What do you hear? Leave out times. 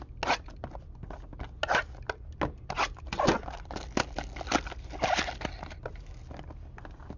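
Cardboard trading-card boxes being handled and stacked on a table: scattered taps, knocks and scrapes over a steady low hum.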